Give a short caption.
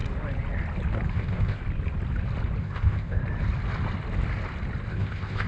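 Wind buffeting the microphone in a heavy, gusting rumble, with small waves lapping against a kayak's hull and a few light clicks and knocks.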